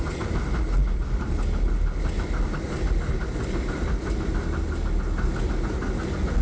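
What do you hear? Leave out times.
Live steam 1/8 scale model of a DB Class 23 steam locomotive running along 7¼ inch gauge track: a steady rolling rumble with rapid, fine ticking that fades and returns.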